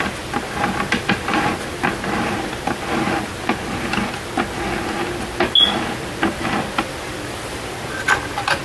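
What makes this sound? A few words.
model car handling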